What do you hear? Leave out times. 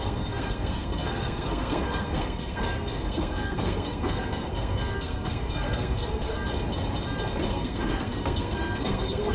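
Freight train of tank cars rolling past at a grade crossing: a steady rumble of steel wheels on rail, with clicks of wheels over rail joints.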